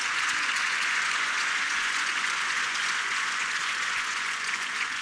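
Large theatre audience applauding, a dense steady clapping that begins to ease off near the end.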